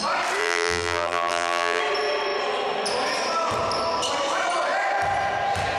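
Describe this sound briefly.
A basketball bouncing on a hardwood gym floor during free throws, with players' voices calling out and echoing in the large hall.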